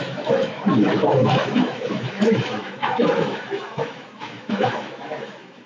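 A person's voice talking in short, indistinct phrases, growing quieter toward the end.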